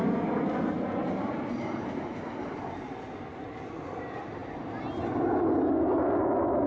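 Twin jet engines of a CF-188 Hornet fighter in a low display pass, a loud steady roar with a wavering, phasing sweep. About five and a half seconds in it grows louder and deeper.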